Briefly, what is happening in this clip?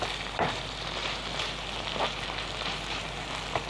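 Meat and green peppers sizzling quietly in a frying pan while being stirred with a metal spoon.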